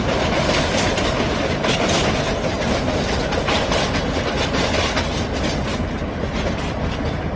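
Rear helper locomotives of a freight train, EMD GR12 diesels, rolling past, with wheels clicking over rail joints. The sound eases off slightly as the end of the train moves away.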